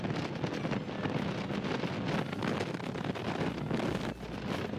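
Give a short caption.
Loud wind buffeting the microphone from a moving vehicle, over the running of the vehicle and its road noise.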